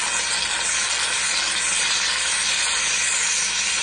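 Aerosol can of whipped cream hissing steadily as it sprays cream onto a cup of Jell-O; the can is running out.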